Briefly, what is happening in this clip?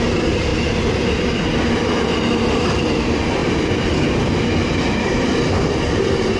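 Loaded container wagons of a freight train rolling past at steady speed, a continuous loud rumble of steel wheels on the track.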